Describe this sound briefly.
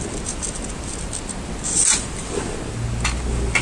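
Small scissors faintly snipping watercolour paper in short, scattered cuts.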